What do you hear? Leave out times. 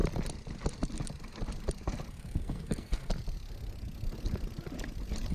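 Mountain bike riding fast down a dirt singletrack, heard from a camera on the bike or rider: a steady low rumble of wind and tyres on the dirt, with the frame and components rattling and knocking over the bumps throughout.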